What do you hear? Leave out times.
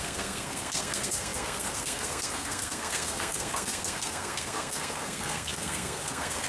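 Steady rain falling, a continuous hiss dotted with the sharp ticks of individual drops.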